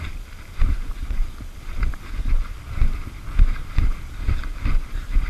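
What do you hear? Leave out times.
Wind buffeting the microphone of a body-worn camera as a low rumble, with scattered crunches and knocks of snow, ski gear and clothing.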